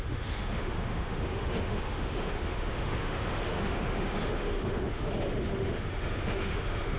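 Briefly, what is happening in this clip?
Steady wind and road noise on a GoPro's microphone while cycling, with occasional light rattles and cars driving nearby.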